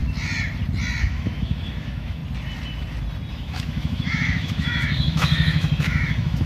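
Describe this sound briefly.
Crows cawing: a series of three short harsh caws.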